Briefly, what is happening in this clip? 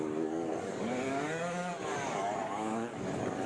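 Several motocross dirt bikes racing through a dirt-track corner, their engines overlapping and revving up and down in pitch as riders brake and accelerate out of the turn.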